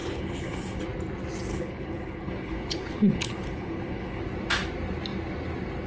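Eating and food-handling sounds: faint crackles and mouth noises, a sharp knock about three seconds in followed by a lighter click, and a short crackle about four and a half seconds in.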